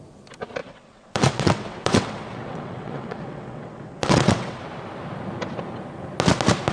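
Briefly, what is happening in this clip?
Aerial firework shells bursting.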